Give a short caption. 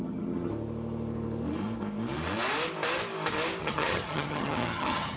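Car engine running through an open exhaust dump, revved over and over.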